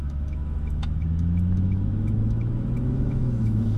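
Stock 2006 Nissan 350Z's 3.5-litre V6 heard from inside the cabin, pulling away and accelerating gently, its pitch rising slowly over the first few seconds before levelling off. A short sharp click comes near the end.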